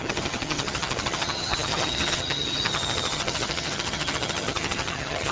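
Rapid automatic gunfire, shots following each other in a dense, continuous stream, with a thin high whine over it for a couple of seconds near the middle.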